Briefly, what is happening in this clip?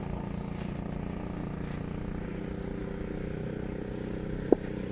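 Propeller drone of a 122-inch Seagull Decathlon electric RC airplane in flight, its 28x13 prop driven by a Scorpion 6530 brushless motor.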